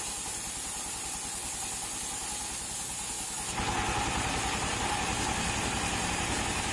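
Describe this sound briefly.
A stationary engine running steadily, driving a sawmill band saw that is cutting a palm log, with a steady hiss over the engine's running.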